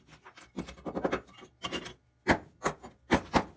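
A plaster casting mold is scraped and rubbed by hand, then struck about five times with a metal hand tool to crack it open, a series of sharp knocks in the last two seconds.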